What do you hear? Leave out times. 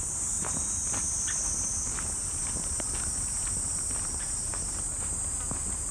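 Steady high-pitched chorus of insects, with the irregular footsteps of someone walking.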